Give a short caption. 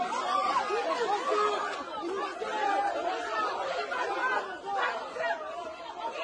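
A crowd of people talking over one another in dense, continuous chatter, with many voices at once.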